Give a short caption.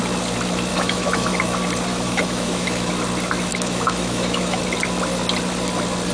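Fish-tank water bubbling and trickling, with scattered small pops and a steady low hum from the tank's pump.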